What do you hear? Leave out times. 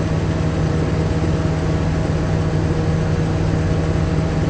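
The MGB's 1.8-litre B-series four-cylinder engine idling steadily on its twin SU carburettors while the mixture is being set.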